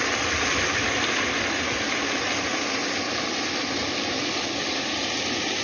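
A pond surface aerator running, its motor driving a steady, even rush of churning, spraying water.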